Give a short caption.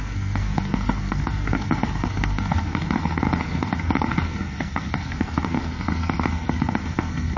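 Fireworks display: a continuous, rapid crackling and popping of many shells and sparks bursting at once.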